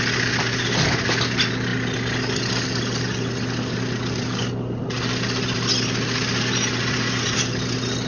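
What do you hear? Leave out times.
Small DC motors of a homemade robot vacuum car running steadily.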